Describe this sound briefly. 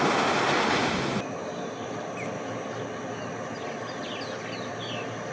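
Surf washing up onto a sandy beach in two long surges.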